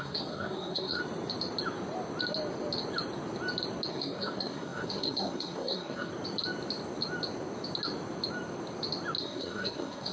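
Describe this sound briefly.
Rainforest ambience of birds and insects.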